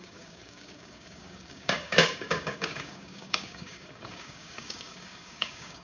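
Vegetables sizzling in a wok while a wooden spatula stirs them. The spatula scrapes and knocks against the wok in a quick cluster about two seconds in, then a few single knocks follow.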